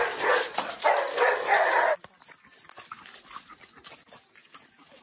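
A dog barking in a quick, uneven run of loud barks, cut off abruptly about one and a half seconds in. Only faint scattered sounds follow.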